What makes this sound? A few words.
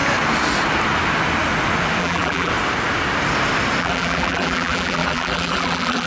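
siren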